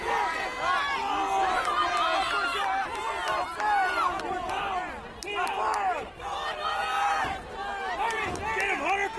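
Boxing crowd yelling and cheering during a bout, many voices shouting over one another.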